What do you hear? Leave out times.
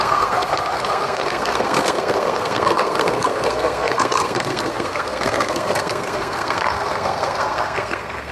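Miniature garden-railway steam train and its coaches passing close by and running away, the wheels clicking irregularly over the track.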